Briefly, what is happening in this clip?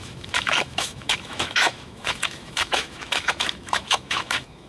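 Wooden pole pounding a wet daub mix of soil, clay and straw.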